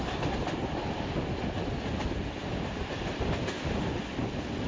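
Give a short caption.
Passenger train wheels running at speed over the rails: a steady rolling noise with irregular sharp clicks as the wheels cross rail joints, heard from an open carriage window.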